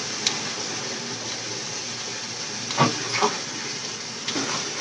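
Steady hiss of tap water running into a large plastic water bottle, with a couple of faint knocks about three seconds in.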